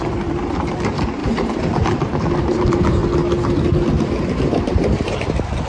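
Hard wheels of rolling suitcases rattling over cobblestones, a dense clattering rumble that grows louder toward the middle, with a steady hum underneath.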